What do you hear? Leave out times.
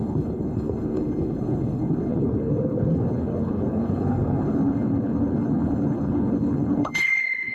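Forklift running steadily while being driven.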